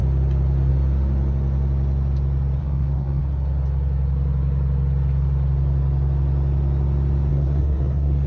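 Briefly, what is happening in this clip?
Semi truck's diesel engine droning steadily, heard from inside the cab while driving at highway speed.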